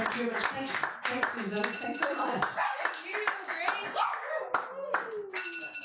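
A small audience clapping, with voices talking and calling out over it in a small room. The clapping is dense at first, thins out and dies away near the end.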